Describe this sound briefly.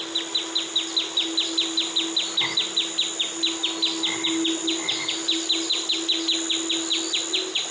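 Tropical forest night ambience: a rapid pulsed trill from a calling frog or insect repeats in three long runs, over a steady high insect drone and a low held hum.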